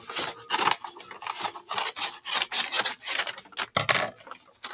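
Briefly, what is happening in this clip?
Scissors cutting through a brown paper bag, with the stiff paper rustling and scraping as it is held and turned.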